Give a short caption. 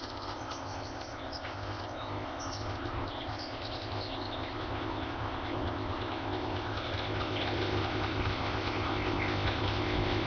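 A diesel locomotive approaching.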